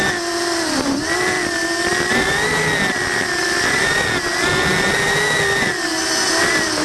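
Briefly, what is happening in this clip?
Multirotor drone motors and DAL 6045 propellers whining in flight, the pitch wavering with every throttle change.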